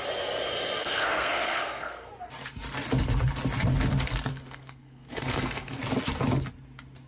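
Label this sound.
hair dryer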